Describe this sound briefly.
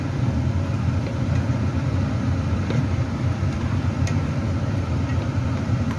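Steady low mechanical rumble.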